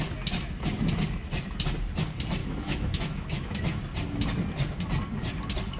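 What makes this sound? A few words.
steam train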